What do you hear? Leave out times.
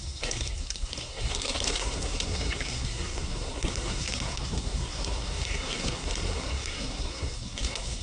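Yeti SB6 mountain bike riding fast down a packed-dirt jump trail: tyres rolling on dirt and the bike rattling, with wind rushing over the camera microphone. The noise dips briefly several times.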